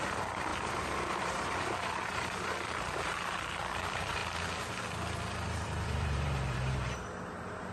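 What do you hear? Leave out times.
Tracked forestry mulcher with a Fecon mulching head.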